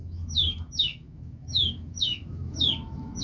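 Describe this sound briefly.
Young chicken chick peeping.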